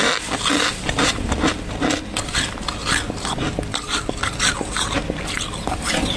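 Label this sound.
freezer frost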